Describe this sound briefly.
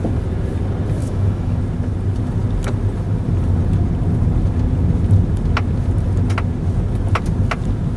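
Inside a moving car: steady engine and road rumble.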